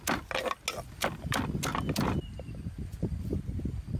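Wooden pestle pounding long beans in a stone mortar: a regular run of about eight knocks, roughly three a second, that stops about two and a half seconds in.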